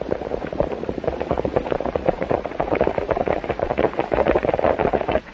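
Hoofbeats of a group of horses ridden at speed, a rapid, dense clatter that cuts off abruptly near the end.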